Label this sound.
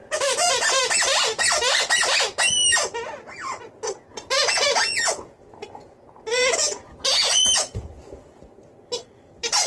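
squeaky toy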